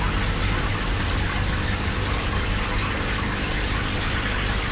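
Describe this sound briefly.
Steady trickling and splashing of water in a goldfish tank from its filter, over a low steady hum.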